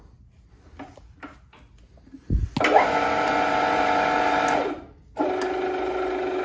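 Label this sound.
milling machine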